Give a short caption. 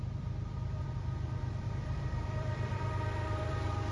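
Union Pacific diesel locomotives leading a coal train, their engines' low rumble growing steadily louder as the train approaches and the lead unit passes close by.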